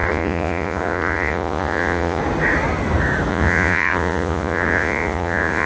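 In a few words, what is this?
crow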